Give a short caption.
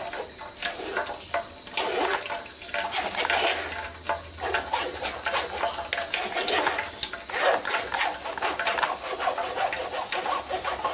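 A spoon scraping and stirring pineapple pulp against the mesh of a plastic sieve in quick, irregular strokes while straining the juice.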